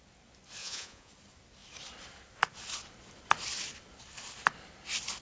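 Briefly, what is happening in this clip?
Hammer tapping a handled splitting iron (Sprengeisen) set on a paving stone: a few sharp, light metallic taps at irregular intervals.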